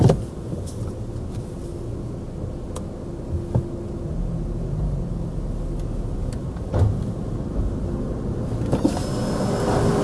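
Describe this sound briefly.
Inside a car moving through a tunnel car wash: a low rumble with a few knocks.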